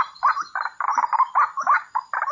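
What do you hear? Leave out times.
White-breasted waterhens (ruak-ruak) calling: a fast, unbroken run of harsh repeated notes.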